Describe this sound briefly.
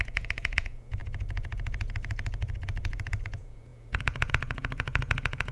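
Fast, continuous typing on a KBDfans Tofu65 2.0 mechanical keyboard with lubed and filmed WS Morandi linear switches, PBT keycaps and a polycarbonate plate, with no case foam.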